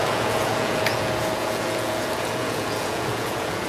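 Steady outdoor background noise with a low hum and faint steady tones, and a faint click about a second in.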